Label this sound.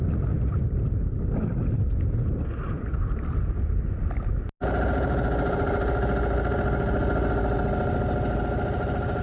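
boat engine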